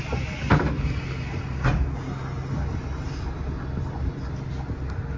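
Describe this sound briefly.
Bus engine running, a steady low hum heard inside the cabin.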